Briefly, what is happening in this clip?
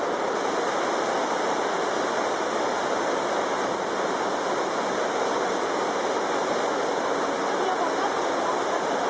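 Iguazu Falls: a broad waterfall plunging into the river below, a steady, unchanging rush of falling water.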